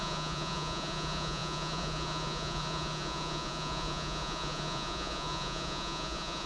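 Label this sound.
car engine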